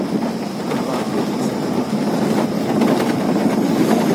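A vehicle driving along a bumpy dirt forest track: a steady rumble of engine and tyres with a continuous rattle.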